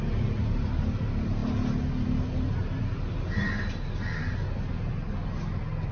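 Three short high animal calls, about three and a half seconds in, half a second later and near the end, over a steady low rumble.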